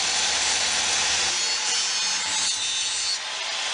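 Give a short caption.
Angle grinder cutting through an old steel motorcycle fork stanchion.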